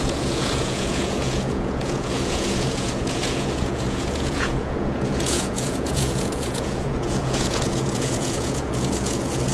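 Soft rustling of a thin paper napkin as its printed ply is peeled apart by hand, over a steady low electrical hum.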